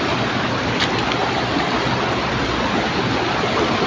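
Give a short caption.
Steady rush of river water spilling white over a low concrete step and around concrete blocks.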